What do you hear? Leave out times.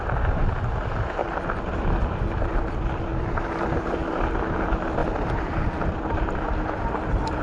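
Wind buffeting the microphone of a camera on a moving bicycle: a continuous, gusting low rumble.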